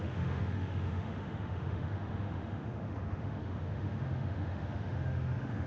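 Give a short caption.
Street traffic.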